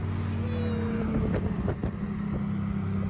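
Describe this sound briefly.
A car engine drones steadily under way, heard from inside the cabin.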